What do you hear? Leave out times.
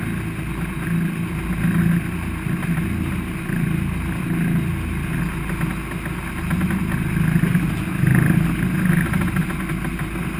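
Sportfishing boat's engine running steadily underway, a continuous low hum.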